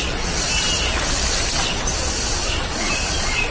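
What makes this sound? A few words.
insects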